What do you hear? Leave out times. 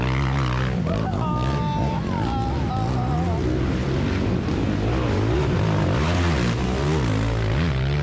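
Racing ATV engines revving up and down as quads pull through the course one after another.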